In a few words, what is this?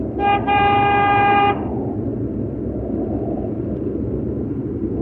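vehicle horn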